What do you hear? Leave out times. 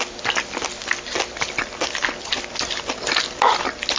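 A person chewing and biting food close to the microphone, with many short mouth clicks throughout.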